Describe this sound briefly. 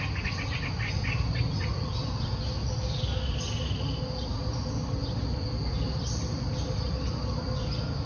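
Outdoor insect chorus: a steady, high insect drone goes on throughout. Short, falling bird chirps come now and then, over a constant low rumble.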